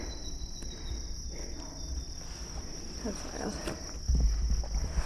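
Insects trilling: a steady, high-pitched insect chorus, with a brief low rumble about four seconds in.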